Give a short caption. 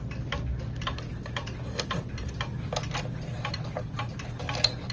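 Antique Girod weight-driven wall clock ticking steadily, its escapement clicking in an even rhythm over a steady low hum, with a few louder knocks here and there.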